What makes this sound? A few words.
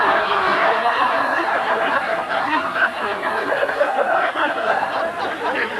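audience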